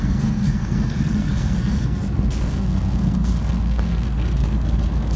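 Light aircraft's propeller engine running with a steady low drone, heard from inside the cockpit as the plane rolls along the runway.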